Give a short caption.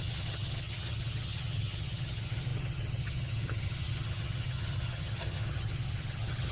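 Tractor-mounted HTP pump sprayer at work: the tractor engine runs steadily, driving the pump, heard as a constant low drone.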